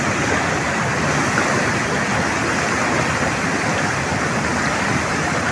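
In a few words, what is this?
waterfall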